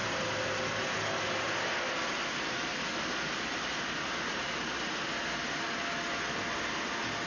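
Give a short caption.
Horizontal bandsaw mill running steadily as its blade cuts through a squared log.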